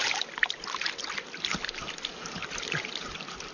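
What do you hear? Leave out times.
Hands splashing and swishing in shallow creek water while releasing a trout and rinsing off.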